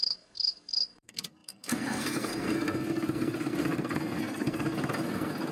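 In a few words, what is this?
motor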